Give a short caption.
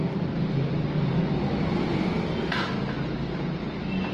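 Metal saloon chair's reclining backrest worked by hand.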